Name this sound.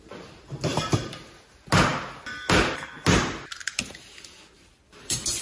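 food preparation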